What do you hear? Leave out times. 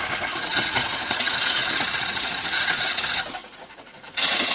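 Sandpaper rubbed by hand along the edges of MDF panels, a dry scratchy hiss in spells of quick back-and-forth strokes with short pauses between them.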